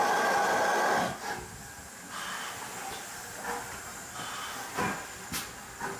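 GWR 4200 Class 2-8-0T steam tank locomotive letting off a loud, steady hiss of steam that cuts off suddenly about a second in. After that it is quieter, with a few short, sharp puffs of sound at uneven intervals.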